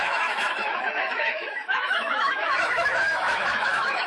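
Many people laughing together in a dense, cackling burst that cuts off suddenly at the end.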